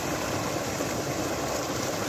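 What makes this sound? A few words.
tubewell water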